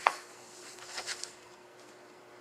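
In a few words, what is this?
paper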